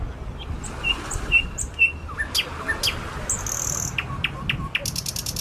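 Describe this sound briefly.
Birds calling.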